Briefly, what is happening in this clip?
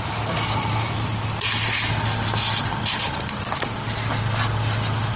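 Handling noise: light rustling and a few sharp clicks as a gloved hand and the camera move around the engine bay, over a steady low hum.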